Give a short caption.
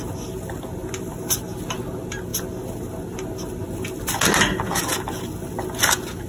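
An eclectus parrot moving about in its cage: scattered sharp clicks and rustles.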